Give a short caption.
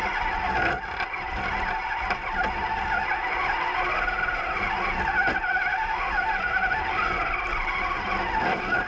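Axial SCX10 Deadbolt RC truck driving through snow, heard from a camera mounted on the truck.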